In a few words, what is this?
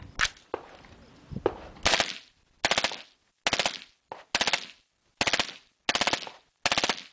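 suppressed rifle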